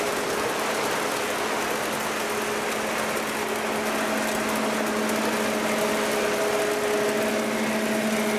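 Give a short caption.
O scale model freight train running fast, its cars' metal wheels rolling over the track in a steady rolling rumble, with a steady hum under it.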